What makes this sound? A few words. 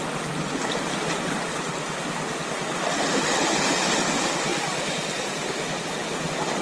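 surf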